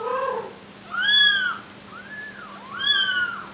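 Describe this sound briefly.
Very young kittens mewing over and over.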